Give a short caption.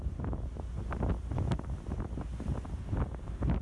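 Strong wind buffeting the microphone in constant irregular gusts, over a deep rumble of wind and sea, on the open deck of a car ferry under way.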